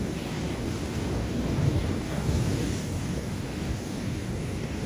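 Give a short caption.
Ocean surf breaking against a rocky shore, with wind buffeting the microphone.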